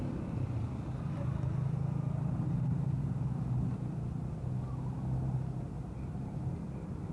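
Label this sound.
traffic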